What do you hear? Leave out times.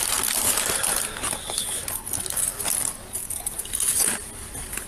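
A wrapper being crinkled and torn open.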